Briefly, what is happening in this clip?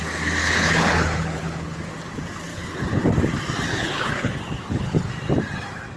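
Road traffic heard from a moving vehicle.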